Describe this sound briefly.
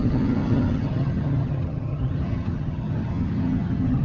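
Triumph Tiger 850 Sport's inline three-cylinder engine under hard riding.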